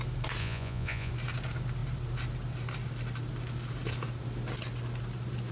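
Steady low electrical hum with a few faint, scattered clicks and light rustles of small objects being handled off to the side.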